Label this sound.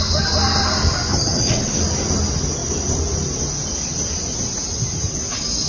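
insects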